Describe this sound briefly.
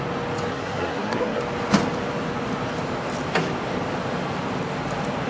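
Steady mechanical hum, with a handful of sharp metallic clicks and clinks as hand tools are handled in a metal tool-chest drawer.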